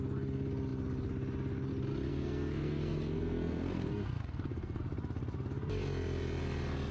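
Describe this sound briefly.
Off-road vehicle engine running hard under throttle, its pitch rising and falling again and again as it is revved and eased off.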